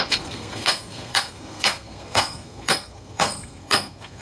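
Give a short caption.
Hand hammer forging a steel cleaver blade on a steel anvil block.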